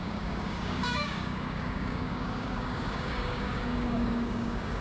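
Motor vehicle engines and road traffic running steadily, with a short horn toot about a second in.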